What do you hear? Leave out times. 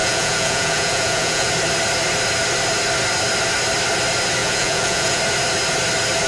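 K40 CO2 laser cutter running an engraving burn: a loud, steady whir of its fans and pumps, with several constant tones over the rushing.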